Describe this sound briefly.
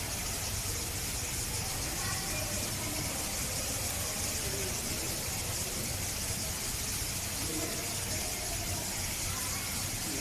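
Steady high-pitched hiss over a low hum, with faint scattered murmur of distant people's voices.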